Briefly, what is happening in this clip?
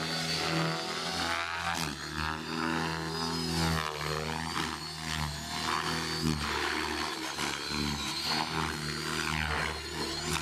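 Align T-Rex 600E electric RC helicopter.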